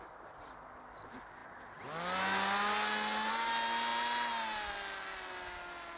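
RC paramotor's motor and propeller starting up with a sudden pitched buzz about two seconds in, its pitch quickly rising then holding steady, then slowly dropping and fading as the model flies past and away.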